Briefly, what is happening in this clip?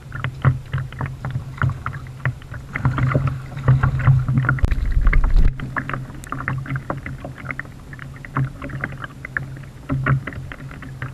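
Kayak paddling heard from a camera on the bow: water dripping and splashing off the paddle and lapping against the plastic hull.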